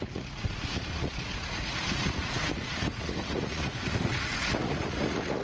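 Small vintage International tractor's engine running steadily under load as it pulls a mounted plough through the soil.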